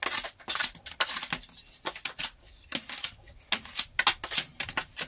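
Home-made curved (arc) steel blade, made from a demolition-hammer chisel, shaving a small piece of wood by hand. Quick repeated cuts, about three a second, each a short sharp scrape as a shaving comes off.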